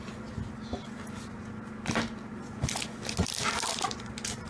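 Pokémon trading cards and foil booster-pack wrappers being handled on a table: a sharp tap about two seconds in, then a burst of crinkling and rustling.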